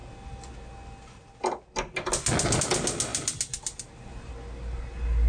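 Gas hob's electric igniter clicking rapidly, about ten clicks a second for nearly two seconds, just after a couple of knocks. A low rumble builds near the end.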